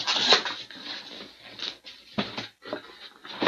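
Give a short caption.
Cardboard shipping case being opened and handled, with the boxes inside it: repeated rustling and scraping of cardboard on cardboard, with short knocks.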